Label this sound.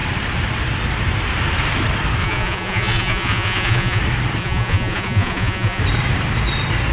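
traffic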